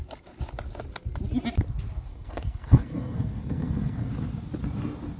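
Kitchen knife cutting through raw chicken pieces in a steel basin, a quick run of short clicks, followed about three seconds in by one sharp louder click and then a steady low rushing sound.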